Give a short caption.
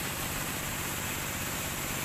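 Truck-mounted rice mill with its engine running steadily while it mills paddy, a continuous mechanical hum.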